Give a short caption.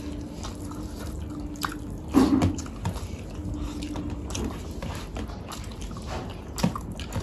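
Close-up chewing and mouth sounds of people eating rice and curry with their hands, with many small clicks of fingers and food on steel plates. A few brief louder mouth sounds stand out.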